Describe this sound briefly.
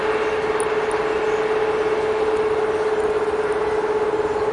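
Diesel passenger train running along the track and moving away, a steady rumble carrying one constant hum that slowly fades.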